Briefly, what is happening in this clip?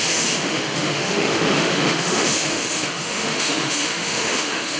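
Container flatcars of a long freight train rolling past: a steady loud rumble of steel wheels on rail, with repeated clicking as the wheelsets cross the rail joints.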